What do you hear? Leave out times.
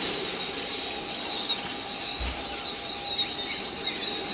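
Steady high-pitched insect buzz with a couple of constant lower insect tones, and short bird chirps now and then.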